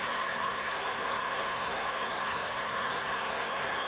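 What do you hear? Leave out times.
Combine harvester engine running steadily.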